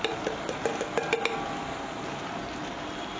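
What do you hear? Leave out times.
Metal spatula scraping and stirring chicken pieces in a large iron kadai over a steady frying sizzle.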